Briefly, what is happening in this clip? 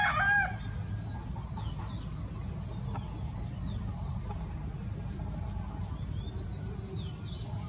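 Crickets and other insects trilling steadily.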